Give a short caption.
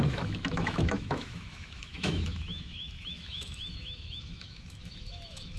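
Water splashing at the side of a canoe as a hooked fish thrashes at the surface and is landed.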